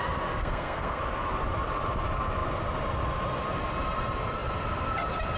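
Sustained horn tones over a low rumble; a second, richer horn tone comes in about five seconds in.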